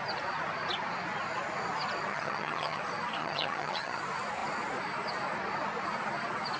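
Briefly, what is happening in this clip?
Birds giving short chirps and calls over a steady background hiss, with faint repeated high-pitched tones.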